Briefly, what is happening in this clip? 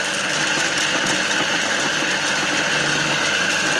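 Homemade mini corn sheller running steadily: a belt-driven electric motor salvaged from a water pump spins the shelling drum inside a wooden box while dried cobs are fed in and their kernels are stripped off, giving a continuous mechanical whirr and rattle.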